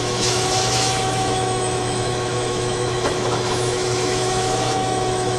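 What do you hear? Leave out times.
Shop vacuum running steadily while cleaning out the dryer base.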